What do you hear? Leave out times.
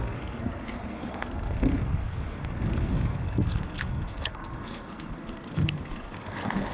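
Bicycle ridden over pavement: tyre rolling noise and wind rumbling on the phone microphone, swelling and easing, with scattered clicks and rattles from the bike.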